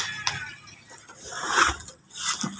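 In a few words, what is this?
rooster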